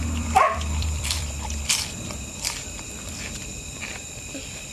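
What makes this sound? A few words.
dog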